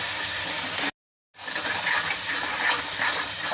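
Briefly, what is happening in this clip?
Onion-tomato masala sizzling in hot ghee in a metal pot.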